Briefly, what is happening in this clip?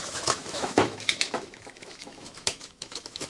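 Cardboard shipping box being opened by hand: scattered knocks and rustles of the flaps.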